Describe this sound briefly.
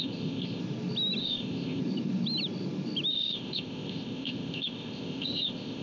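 Bald eagle nest sounds.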